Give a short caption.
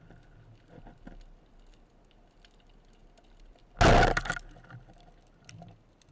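Speargun firing underwater.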